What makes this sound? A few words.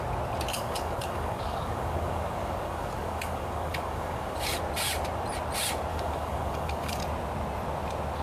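cordless drill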